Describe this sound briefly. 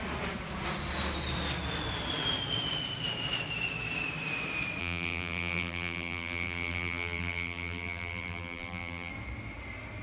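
B-52 bomber's eight turbofan jet engines on a low flyby.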